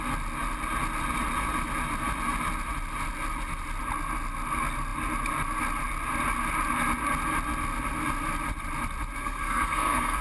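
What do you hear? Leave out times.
Steady rush of wind noise on a GoPro camera during a fast road-bike descent, with tyre and road noise beneath, unchanging throughout.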